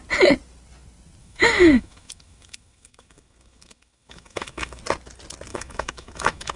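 Clear plastic sleeve of a stationery letter set crinkling and its sticky adhesive flap peeling open: a run of small irregular crackles and ticks in the second half. Earlier there are short vocal sounds, the last a falling sigh about one and a half seconds in.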